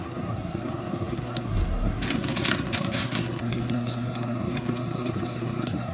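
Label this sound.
plastic packaging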